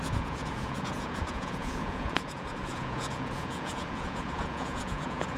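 Pen writing on paper, a string of faint short scratches as words are written out, over a steady background hum. There is one sharper click a little before halfway.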